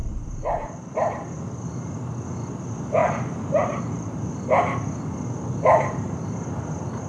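A dog barking six short times, mostly in pairs, over a steady high chirring of crickets: night ambience.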